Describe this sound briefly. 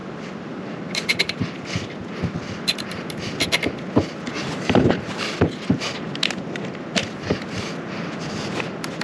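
Black plastic cable ties being fastened and trimmed around a cable on a laser engraver's aluminium frame.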